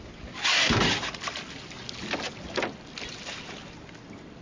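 Water and wind noise around a small fishing boat, with one loud rushing splash about a second in and a few short knocks afterwards.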